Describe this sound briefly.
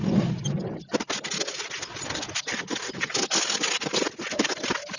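Hand rubbing and scraping on the rusty sheet-steel frame of an exhaust fan.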